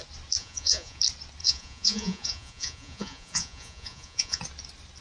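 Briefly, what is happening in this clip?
Siamese mother cat licking her newborn kitten clean: soft wet licking and clicking sounds throughout.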